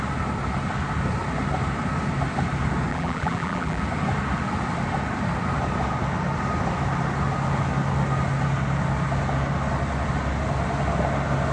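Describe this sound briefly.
Steady road noise of a car cruising at highway speed, heard from inside the cabin: tyre and wind noise with a steady low hum.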